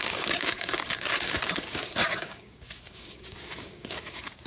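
A 1990 Bowman wax-paper card pack being torn open, the wrapper crinkling and crackling for about three seconds, then quieter rustling as the cards are slid out of it.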